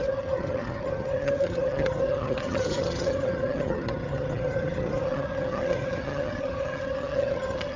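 A 1/10-scale RC rock crawler's electric motor and geared drivetrain whining at a steady pitch that wavers slightly as it crawls over rocks, with a low rumble and a few small clicks underneath.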